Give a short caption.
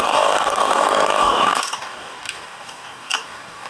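Poulan 744 gear-drive bow saw's 74 cc 245 two-stroke engine, fitted with a custom exhaust stack, running at high revs with no cut under way.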